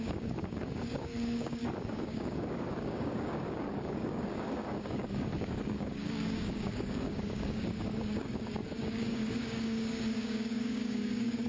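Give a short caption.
Camera drone's electric motors and propellers buzzing with a steady hum, heard from the drone itself.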